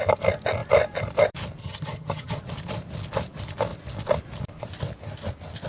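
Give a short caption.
Chillies, cumin and coriander being ground by hand into a spice paste.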